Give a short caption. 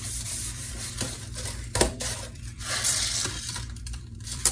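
A scrub sponge rubbing white cleaning powder over a stainless steel sink: a gritty scrubbing in long strokes.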